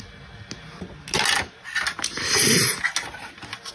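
Small sharp clicks of a metal test probe being set against component pins on a circuit board, the loudest a quick cluster about one and a half seconds in, followed by a short rustle of handling.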